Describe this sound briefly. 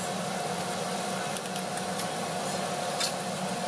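A steady mechanical hum and hiss, with a few faint scrapes as a plastic spatula stirs chicken curry in a nonstick pan.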